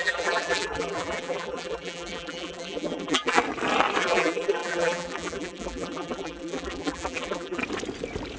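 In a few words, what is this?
pouring cream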